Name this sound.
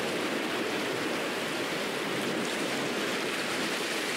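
ocean waves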